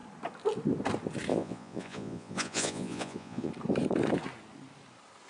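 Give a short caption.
Scattered footsteps, knocks and rustling as someone walks around a car and climbs into the seat.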